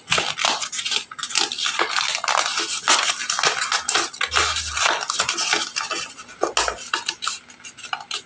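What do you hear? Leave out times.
A sheet of paper pattern rustling and crackling as it is folded and creased by hand.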